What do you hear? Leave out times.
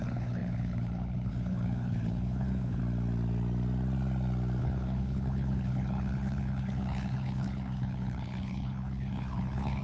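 Diesel tractor engine running steadily at full throttle under heavy load while pulling a weighted sled.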